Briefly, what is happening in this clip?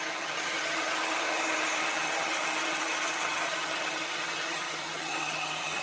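Wood lathe running while a carbide-insert cutter roughs a square wooden blank down to round. A steady motor hum sits under the continuous noise of the cut.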